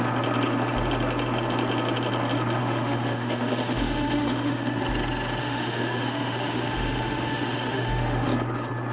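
Drill press running steadily with a steady motor hum while a Forstner bit bores into a block of wood.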